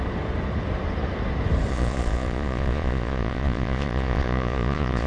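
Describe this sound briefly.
Steady rush of the Wadi Darbat waterfall in heavy flow, picked up with a phone's zoom-in microphone aimed at the falls.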